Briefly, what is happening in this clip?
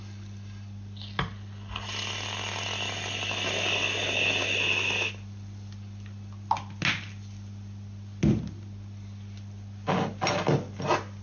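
Plastic canister of grated frozen white chocolate handled over a dish and slate board: scattered sharp knocks and taps.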